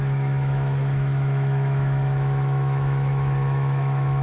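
Small outboard motor running steadily at speed, close by, with a constant engine note.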